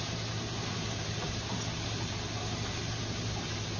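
Shredded vegetables sizzling in a large frying pan as they are stirred with a spatula, a steady hiss over a low hum.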